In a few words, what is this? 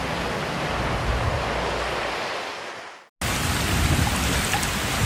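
ambient noise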